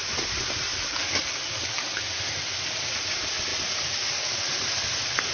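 Steady rushing hiss of a nearby waterfall, with a few faint knocks near the end.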